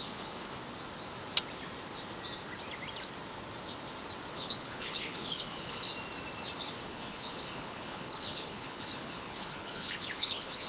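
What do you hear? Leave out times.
Small birds chirping throughout in runs of short high chirps, with a few falling whistled notes, over a steady background hiss.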